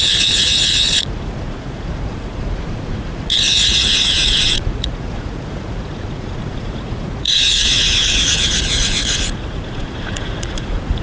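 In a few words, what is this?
fishing reel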